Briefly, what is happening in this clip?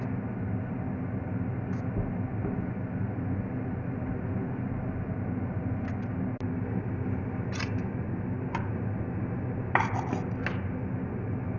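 Chopped garlic frying in hot oil in a steel pan.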